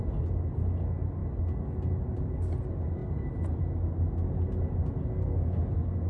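Low, steady rumble of strong wind outside, heard from indoors, with a few faint ticks.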